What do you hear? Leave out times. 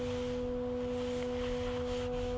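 Sustained pure drone tones, several held pitches stacked together.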